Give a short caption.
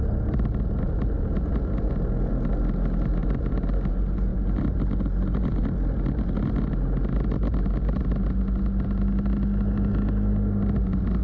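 Racing go-kart engines running hard at race pace, a steady loud engine note from the camera's own kart and the kart close ahead.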